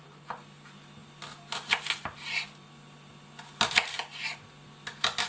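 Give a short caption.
Kitchen knife cutting and dicing an onion on a wooden cutting board: irregular knocks of the blade on the board, coming in short quick runs with pauses between, over a steady low hum.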